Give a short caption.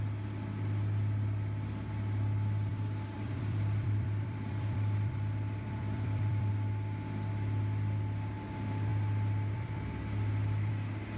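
Boat engine running underway.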